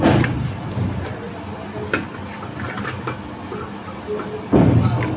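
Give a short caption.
Cut okra pieces being set down by hand on the bottom of a stainless-steel pressure cooker: light taps and knocks on the metal.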